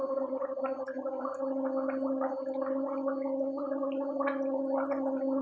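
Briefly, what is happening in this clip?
A woman gargling warm salt water.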